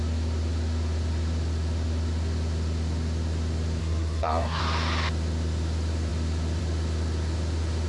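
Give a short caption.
Van's RV-7's piston engine and propeller droning steadily in cruise flight, heard inside the cockpit.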